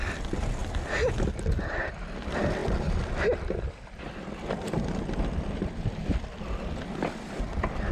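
Rumbling wind and handling noise on a handheld camera's microphone, broken by scattered knocks and a few short sharp sounds, the loudest about three and a half seconds in.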